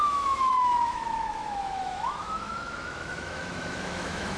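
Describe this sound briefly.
Police car siren on a slow wail.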